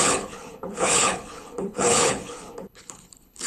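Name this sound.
file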